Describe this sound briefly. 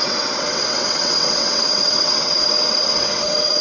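Bissell SpotClean Pro carpet extractor running steadily, its suction motor giving a high, even whine over a steady rushing noise as the hand tool extracts a car floor mat.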